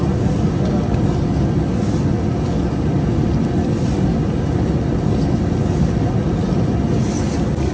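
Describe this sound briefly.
Steady low rumble of a gas burner firing under a large iron kadai of boiling sugar syrup, with the syrup bubbling hard as it cooks down for sesame candy. Now and then there is a sharp click of the metal ladle or paddle against the pan.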